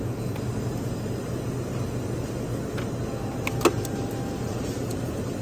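Steady low hum and hiss of a refrigerated drinks cooler, with one sharp plastic click about three and a half seconds in as a plastic coffee cup is taken off the shelf.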